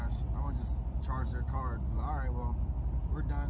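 A man talking inside a car, over the steady low rumble of the car running on the road.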